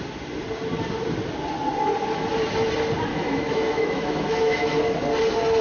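Hakone Tozan Railway electric train pulling into a station, its running noise growing gradually louder as it nears, with steady high whining tones held over the rumble.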